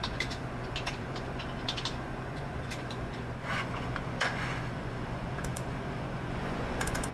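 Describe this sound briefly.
Irregular keystrokes clicking on a low-profile computer keyboard, over a steady low hum.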